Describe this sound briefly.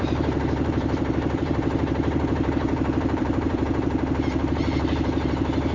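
Boat engine running steadily with an even, rapid chug, loud and unchanging throughout.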